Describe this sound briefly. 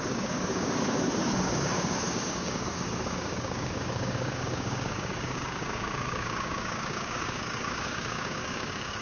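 Road traffic of cars and trucks running close by.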